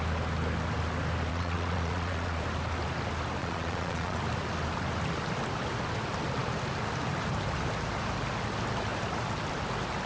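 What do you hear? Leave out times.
Steady rush of flowing river water.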